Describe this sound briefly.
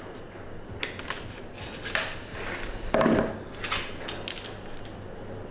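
Side cutters snipping thin 0.75 mm electrical wire, with the wire and tools handled on a workbench: irregular clicks and rustles.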